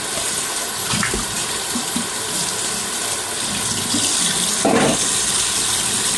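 Kitchen tap running into a stainless steel sink while something is washed by hand under it, with a few light knocks and a brief louder clatter about two-thirds of the way through.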